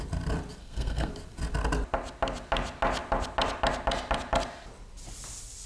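Hand scraping and sanding of an old wooden door: a chisel blade scrapes along the wood, then sandpaper on a small block rubs back and forth over the door moulding in quick strokes, about four a second, which stop about four and a half seconds in.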